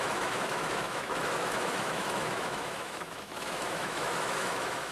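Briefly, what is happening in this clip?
Heavy, wind-driven rain falling on a parked car, heard from inside the cabin.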